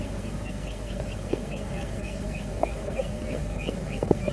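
A faint, even run of short high chirps from a calling animal, about five a second, with a few soft thuds near the end.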